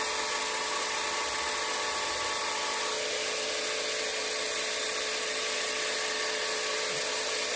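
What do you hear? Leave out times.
Parkside combination bench grinder and belt sander running steadily, used to take a plastic lip off a small fan's wire connector.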